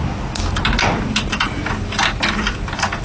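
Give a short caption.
Irregular light clicks and knocks of a Ford Everest side mirror assembly being handled and fitted against the car's door frame.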